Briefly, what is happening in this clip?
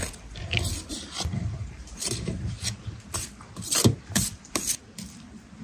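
Metal spoon scraping and clicking against a perforated steel colander as cooked rice is tipped out of it into a metal pot.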